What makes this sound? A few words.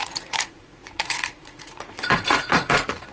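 makeup brushes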